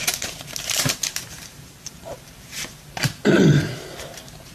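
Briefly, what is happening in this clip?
Foil booster-pack wrapper crinkling and tearing as the pack is pulled open and the cards are slid out.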